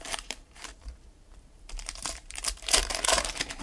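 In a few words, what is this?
foil wrapper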